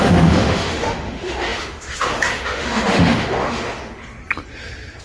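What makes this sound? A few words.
canoe paddling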